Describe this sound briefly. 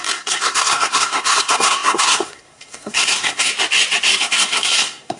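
An orange being rubbed rapidly against the fine side of a metal box grater to take off its zest. The quick scraping strokes come in three runs, with short pauses between them.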